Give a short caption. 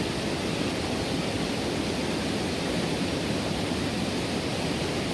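River water rushing steadily over a two-metre stone bed ramp: a constant whitewater noise.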